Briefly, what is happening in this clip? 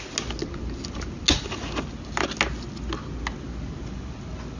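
Handling a Ford F-150 door's mirror wiring connector and plastic retaining clip.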